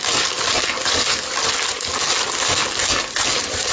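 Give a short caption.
Wire whisk beaten fast through a thick, grainy mix of melted butter, sugar and molasses in a plastic bowl: rapid crackling and scraping of the wires against the dough and the bowl's side.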